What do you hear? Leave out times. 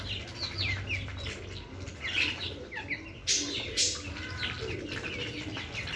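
Young ducks and chickens feeding together from a bowl of wet mash: a busy stream of quick pecks, bill clicks and dabbling splashes in the feed, mixed with chirps and short calls, over a steady low hum.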